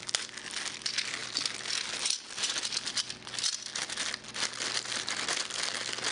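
Clear plastic packaging bags crinkling as they are handled and pulled from a cardboard box: a continuous crackling with two brief pauses about two and a half and almost four seconds in.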